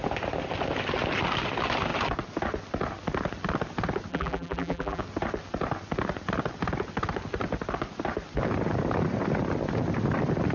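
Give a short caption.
Several horses galloping.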